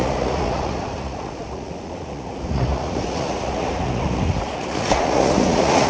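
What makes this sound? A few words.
ocean surf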